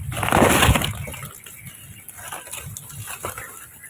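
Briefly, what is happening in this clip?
Leaves rustling close to the microphone.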